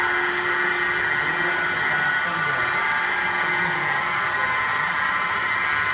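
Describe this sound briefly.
Mattress tape edge machine running on test.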